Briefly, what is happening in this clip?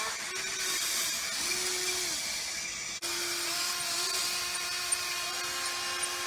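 Electric motors of a Huina RC excavator whining as the machine digs.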